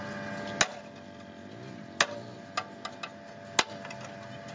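Hammer blows on metal: three loud, sharp strikes about a second and a half apart, with a few lighter taps between them.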